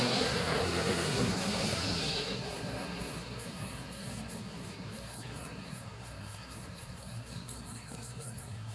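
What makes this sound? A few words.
spray can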